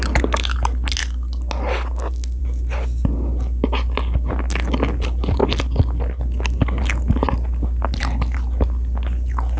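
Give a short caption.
Close-miked eating of soft cheesecake from a spoon.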